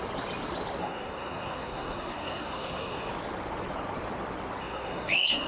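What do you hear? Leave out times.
Steady outdoor background noise at a wooded nest site, with faint scattered bird chirps.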